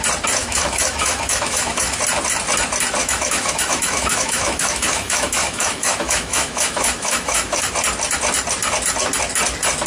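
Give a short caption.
Swiss lever pocket watch in a silver case ticking with a quick, even beat. It has just been cleaned and oiled and is running well.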